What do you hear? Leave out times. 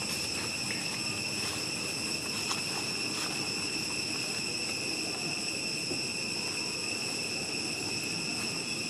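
Steady, high-pitched insect drone over a low background rumble.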